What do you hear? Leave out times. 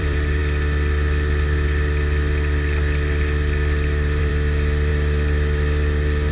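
Sea Ray Sea Rayder jet boat's two-stroke engine running at a constant speed, a steady drone with no change in pitch. It is being test-run after new plugs and cleaned carburettors.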